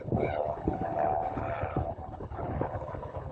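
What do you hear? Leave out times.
Distant fireworks going off: irregular bangs and pops.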